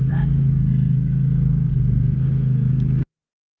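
Side-by-side UTV engine running at a steady low speed, a constant drone, until the sound cuts off abruptly a little over three seconds in.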